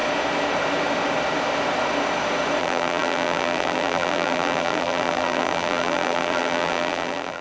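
Steady hiss and hum of a CNC turning center standing under power, its fans and hydraulic unit running, with a faint high steady whine. The axes are held by machine lock, so there is no cutting or axis travel.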